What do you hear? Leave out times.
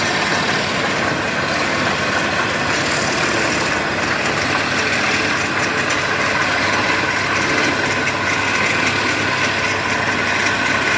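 Wood lathe running while a wooden stick rubs against the spinning wooden tray, a steady rasping hum.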